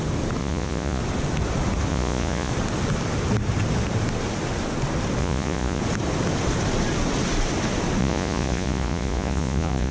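Wind buffeting the microphone over surf washing against jetty rocks, a steady rushing noise.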